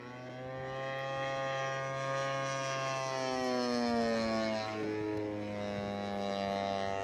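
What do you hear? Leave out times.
Engine and propeller of a Katana plane flying overhead.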